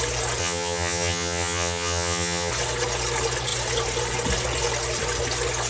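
A whisk stirring melting cheddar cheese sauce in a metal saucepan on the stove, over a steady hiss with a low hum.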